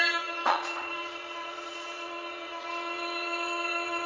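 A steady drone note held on one pitch with many overtones, the tonic drone of a Carnatic lesson sounding on its own between sung phrases. A brief rustle cuts across it just under a second in.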